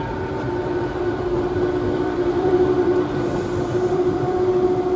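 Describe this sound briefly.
Historic electric locomotive hauling a short train of goods wagons past at close range.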